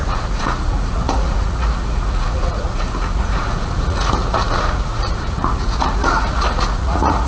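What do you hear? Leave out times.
Distant voices over a steady outdoor background hiss.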